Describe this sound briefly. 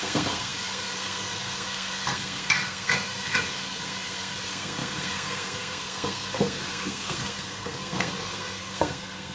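Taro root (arvi) sticks sizzling as they fry in hot olive oil in an aluminium pot, with a steady hiss. A wooden spatula stirring them knocks against the pot now and then, about a dozen irregular knocks.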